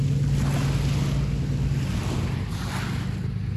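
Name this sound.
waves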